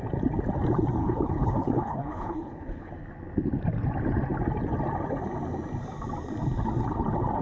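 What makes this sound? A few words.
scuba bubbles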